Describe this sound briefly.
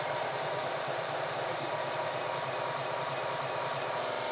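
A loud, steady rushing noise with a constant hum underneath, unbroken and without any beat.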